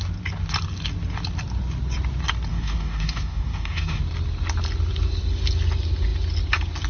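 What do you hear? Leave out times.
Close-up mouth sounds of a person eating a hamburger: chewing with many small wet clicks and lip smacks throughout. Underneath runs a steady low rumble.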